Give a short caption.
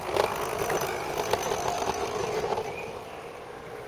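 Battery-powered model railbus running along garden railway track: its small electric motor and gears give a steady whine with light clicks of the wheels on the rails.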